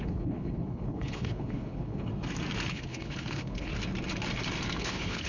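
Eating noises up close: a mouthful of burger being chewed while its paper wrapper crinkles and rustles in the hands, the crackling getting louder about two seconds in.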